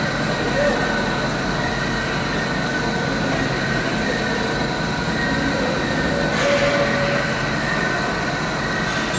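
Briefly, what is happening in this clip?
Automatic brake lining hot press line with its robot arm running: a steady machine drone with constant high whining tones.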